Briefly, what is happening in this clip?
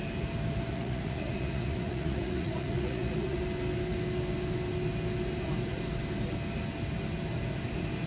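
Steady hum and hiss of TIG welding on a stainless-steel pipe-to-flange joint, over a low machinery rumble.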